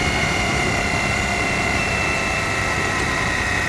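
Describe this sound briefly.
Suzuki V-Strom DL1000's V-twin engine running as the bike rides along, its pitch slowly rising and falling with the throttle.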